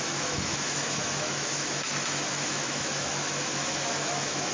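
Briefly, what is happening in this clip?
A few sharp clicks from a selfie stick being handled.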